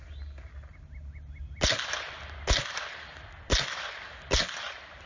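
Smith & Wesson M&P 15-22 semi-automatic rifle firing five .22 LR shots, about one a second, starting about two seconds in. Each is a sharp crack with a short echo trailing it.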